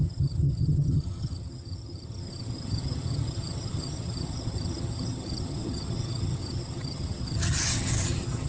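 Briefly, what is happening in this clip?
Insects chirping in a steady, even pulsing rhythm.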